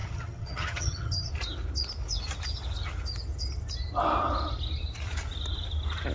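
Small birds chirping in short high notes, with a longer held call a little before the end. Underneath are occasional footsteps, a brief rustle about four seconds in, and a steady low rumble.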